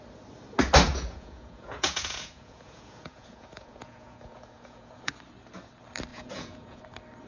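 A few sharp knocks and clunks like a door or fittings being handled, the loudest about half a second in and a rattling one soon after, over a faint steady low hum.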